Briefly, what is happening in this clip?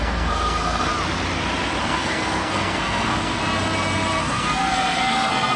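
Heavy trucks driving slowly past with their engines running low, under people shouting and calling out.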